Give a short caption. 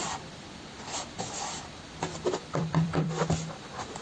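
Small cardboard box of building bricks handled and turned in the hands: fingers tapping and rubbing the cardboard, with irregular clicks and short scuffs and rustles each time the box is turned.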